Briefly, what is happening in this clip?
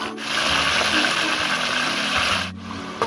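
Chicken pieces sizzling steadily as they fry in hot ghee in a metal karahi.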